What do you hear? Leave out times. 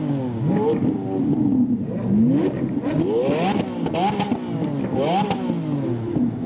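Car engines revving in quick repeated blips, the pitch rising and falling several times, with more than one rev at times overlapping.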